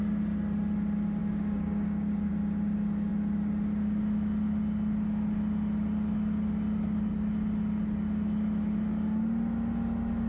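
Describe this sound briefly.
Procharger-supercharged 572 big-block V8 in a single-engine V-bottom speedboat running hard as the boat accelerates from about 37 to 100 mph.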